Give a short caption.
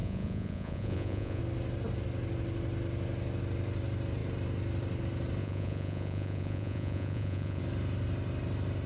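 An engine running steadily with a low hum while the shed-carrying trailer is moved on its sideways wheels.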